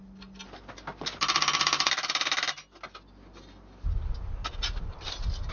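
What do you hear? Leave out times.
Light metallic clicks of a steel helmet visor latch being handled and fitted.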